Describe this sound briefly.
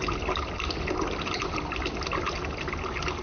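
A stream of water pouring into a container of submerged poppy seeds: steady trickling and splashing with fine crackling bubbles.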